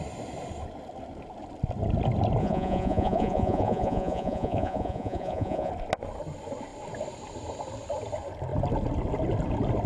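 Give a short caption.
Scuba diver's exhaled breath bubbling out of the regulator, heard underwater.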